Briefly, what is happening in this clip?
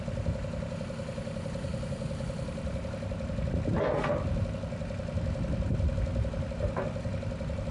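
Caterpillar 302.5C mini excavator running as its boom and bucket are worked.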